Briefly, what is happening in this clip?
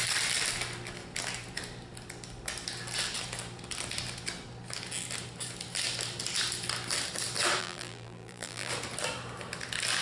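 Foil wrapper of a Magic.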